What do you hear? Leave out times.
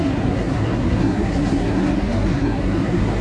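Steady cabin noise inside an Airbus A320-232 airliner in flight on its descent to land: an even rush of airflow and engine hum, strongest in a low band, with no single events standing out.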